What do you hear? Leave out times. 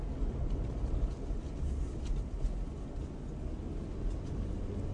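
Car engine and tyre noise heard from inside the cabin.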